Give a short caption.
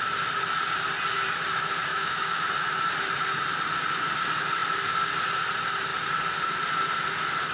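Vertical band saw cutting lengthwise through a short log: a steady machine noise with a high, steady whine from the blade.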